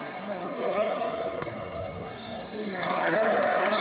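Volleyball players shouting and calling to each other in an echoing sports hall, with the ball being hit during a rally. The shouting gets louder about three seconds in.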